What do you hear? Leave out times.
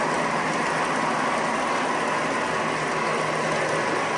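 A long O-gauge model freight train of hoppers and boxcars rolling past on three-rail track: a steady rumble and clatter of metal wheels on rail, with a low steady hum underneath.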